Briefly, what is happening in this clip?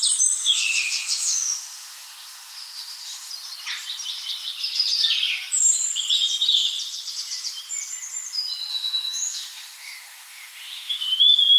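Small songbirds singing.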